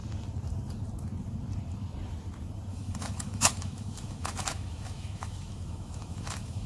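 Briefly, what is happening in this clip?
Plastic windmill-style puzzle cube being turned by hand.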